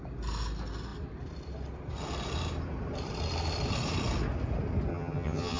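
Ratchet lever hoist being worked to pull a piece of steel roller-coaster track to the right angle: a rasping ratchet noise that comes and goes in about four stretches of roughly a second each, over a steady low rumble.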